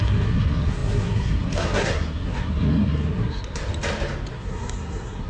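Two short clinks of a metal spoon against dishes and a glass condiment jar, about one and a half and three and a half seconds in, over a steady low rumble.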